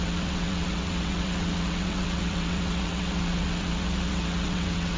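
Steady low electrical hum under an even hiss, with no other sound rising above it.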